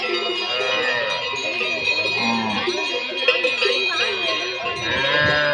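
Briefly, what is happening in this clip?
Many neck bells on a herd of zebu cattle clanging and ringing together as the animals walk past, a continuous overlapping jangle.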